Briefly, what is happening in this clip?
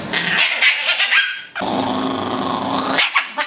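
Small curly-coated white dog growling and snarling with sharp barks, fighting a muzzle being strapped on: an aggressive dog resisting handling.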